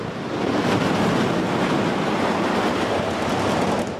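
Roller coaster train running on a wooden coaster's track: a loud, steady roar of wheels on the rails that cuts off abruptly near the end.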